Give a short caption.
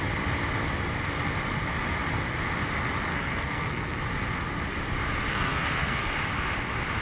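Wind rushing over the microphone and road noise of a bicycle rolling along asphalt.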